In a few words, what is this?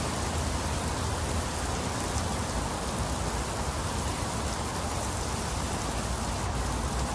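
rain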